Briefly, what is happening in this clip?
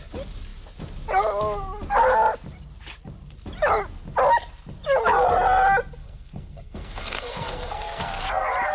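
Ariégeois scent hounds baying, a series of long, drawn-out bays and shorter cries with brief pauses between, the voice hounds give when working a hare's scent.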